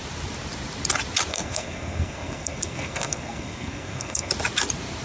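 Scissors snipping through thin clear plastic, trimming the edge of a heat-fused shaker charm. Faint short snips come in three short runs, about a second and a half apart.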